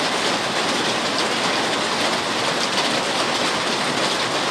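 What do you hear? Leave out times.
Rain falling steadily, an even hiss with no breaks or single events.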